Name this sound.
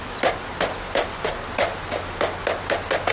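wooden box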